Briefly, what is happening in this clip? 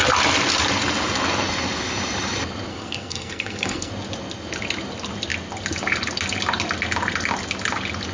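Chicken stock poured from a saucepan through a fine-mesh sieve into a pot.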